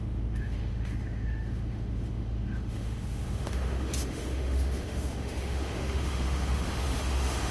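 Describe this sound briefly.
BMW N47D20C 2.0-litre four-cylinder turbodiesel idling steadily.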